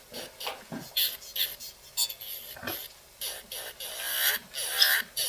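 Electric nail file with a sanding band buffing a plastic nail tip in short, irregular raspy scrapes, about two or three a second, as the band touches and lifts off the nail to sand away the excess plastic where the tip blends into the natural nail.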